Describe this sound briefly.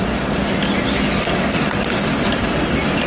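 Outdoor background noise: a steady low hum with faint distant bird chirps.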